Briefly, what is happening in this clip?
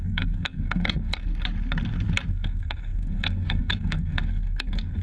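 A double scull under way, heard from a camera fixed to its deck: a steady low rumble of wind and water on the microphone, with a fast, irregular rattle of clicks throughout.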